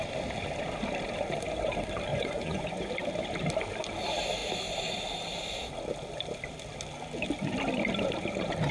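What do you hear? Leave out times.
Scuba breathing through a regulator underwater, heard from the diver's side.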